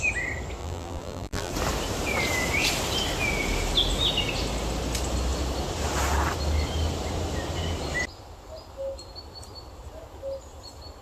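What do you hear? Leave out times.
Several small songbirds chirping and singing over a low rumble.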